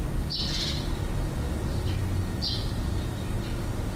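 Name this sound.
bird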